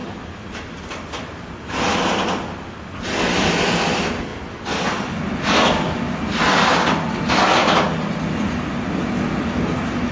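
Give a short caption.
Container freight train passing.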